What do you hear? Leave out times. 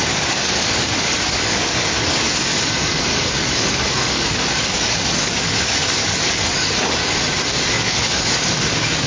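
Heavy rain falling steadily, an even hiss of downpour.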